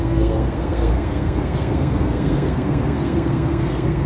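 Steady city traffic rumble, with faint short bird chirps repeating about every half second over it.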